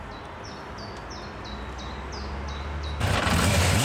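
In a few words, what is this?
motorcycle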